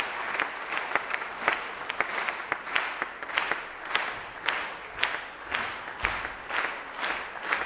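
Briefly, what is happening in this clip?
Concert-hall audience applauding.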